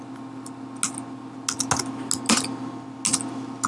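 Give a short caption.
Computer keyboard typing.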